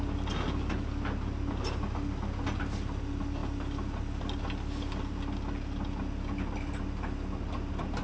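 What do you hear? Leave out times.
Heavy diesel engines idling steadily with a deep, even hum.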